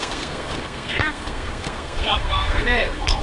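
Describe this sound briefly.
Players shouting and calling to one another during a youth soccer match, in scattered bursts. A few sharp thuds of the ball being kicked come through.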